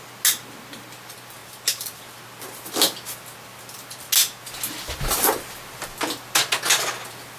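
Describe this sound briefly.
Unpacking handling noise: a plastic packing strap being cut and the polystyrene packaging top pulled off the speakers, heard as scattered sharp clicks and snaps with short scrapes and rustles in between.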